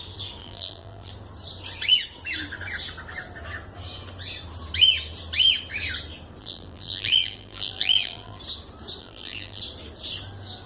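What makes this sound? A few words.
bird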